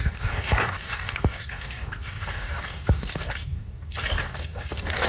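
Shallow muddy water sloshing and splashing irregularly as a person wades and gropes through it by hand, with scattered small sharp splashes.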